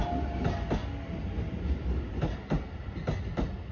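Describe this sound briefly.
JR Utsunomiya Line electric commuter train pulling into the station at low speed, its wheels clacking over rail joints in a long run of sharp clicks over a steady running rumble.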